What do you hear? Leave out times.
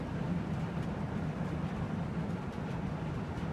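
148-year-old flour-mill machinery running: belt-driven roller mills, pulleys and shafting give a steady rumble with a strong low hum and faint irregular clicking.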